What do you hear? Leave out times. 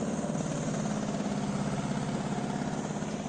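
Diesel engines of a Changlin wheel loader and a Landini farm tractor running hard under load as the loader pushes the mud-stuck tractor and its loaded trailer.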